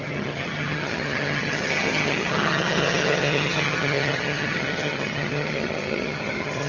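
Street traffic: a motor vehicle passing, its engine and tyre noise growing to a peak about two and a half seconds in and then fading.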